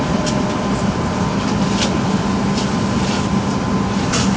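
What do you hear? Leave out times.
Steady running noise inside an E7/W7-series Hokuriku Shinkansen car at speed: an even rumble with a low hum, broken by scattered sharp clicks.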